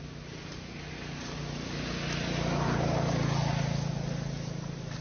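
A motor vehicle passing by: its engine hum and road noise grow louder to a peak about three seconds in, then fade away.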